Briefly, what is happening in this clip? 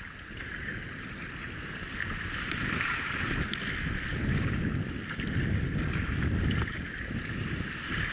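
Rushing whitewater of a river rapid heard from a kayak, with paddle blades splashing into the water and wind buffeting the microphone in low gusts.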